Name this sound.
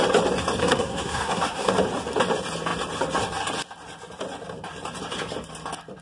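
grill vent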